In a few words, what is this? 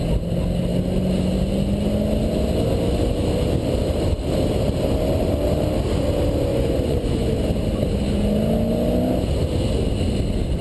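car engine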